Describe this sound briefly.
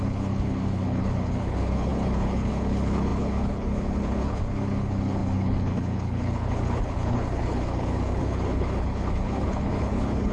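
Suzuki V-Strom 650's V-twin engine running steadily at riding speed on a gravel track, its revs rising and falling a little, with wind and tyre noise over the helmet-mounted microphone.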